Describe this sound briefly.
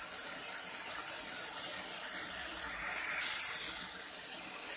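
Chopped onion and tomato sizzling in hot oil in a metal pot.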